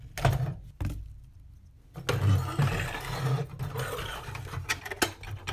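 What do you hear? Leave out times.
A rusty 1950s Joustra tin-plate toy road roller being handled, its loose metal parts and wheels clicking and rattling.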